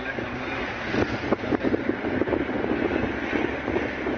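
A vehicle driving along a road, heard from inside: steady engine and road noise with wind buffeting the microphone in irregular crackles.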